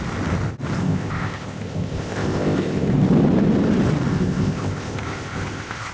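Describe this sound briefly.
Wind buffeting the microphone of a camera carried downhill on skis.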